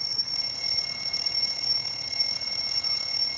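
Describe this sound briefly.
Twin-bell alarm clock ringing continuously with a high, steady tone.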